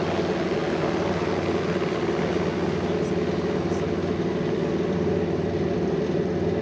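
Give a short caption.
A boat's engines running with a steady low hum.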